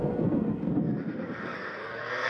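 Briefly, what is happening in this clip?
Suzuki Swift Sport Hybrid rally cars' turbocharged four-cylinder engines revving hard on a tarmac rally stage. The pitch climbs and falls again and again with gear changes and lifts off the throttle.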